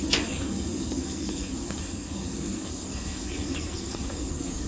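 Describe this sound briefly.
Background ambience: a steady low hum with faint insect chirping and a few scattered clicks or rustles.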